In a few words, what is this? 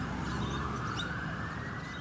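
siren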